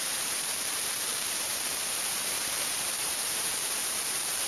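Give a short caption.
Dry-ice blasting gun running continuously: a steady, loud hiss of compressed air and dry-ice pellets jetting from the nozzle onto engine-bay parts.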